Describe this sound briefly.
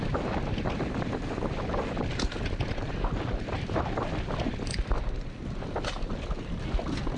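Wind rushing over the microphone as a mountain bike rolls fast over a dirt road, with tyre noise on the loose surface and frequent small rattles and clicks from the bike.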